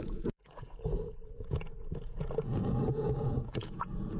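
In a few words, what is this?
water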